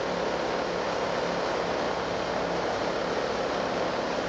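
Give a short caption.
Plasser & Theurer 08-32 Unimat 4S switch-tamping machine running as it tamps a railway turnout.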